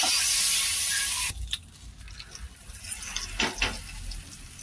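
Butter sizzling on a hot tawa, a loud hiss that cuts off abruptly about one and a half seconds in. After that only a faint sizzle remains, with a few soft knocks.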